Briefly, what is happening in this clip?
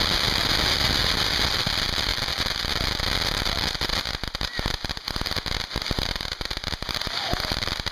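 Several TNT Star Voyager ground fountain fireworks burning together: a steady hiss with dense crackling.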